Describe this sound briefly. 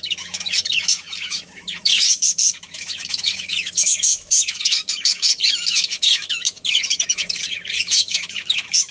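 Budgerigars chattering, with a dense, unbroken stream of quick high-pitched chirps and squawks, over a steady low hum.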